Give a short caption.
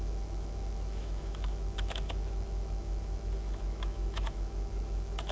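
Computer keyboard keys pressed one at a time: faint, irregular keystrokes in small clusters with pauses, as a number is typed in digit by digit.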